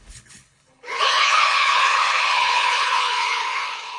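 A crowd cheering and shouting in one long swell that starts about a second in and fades out at the end.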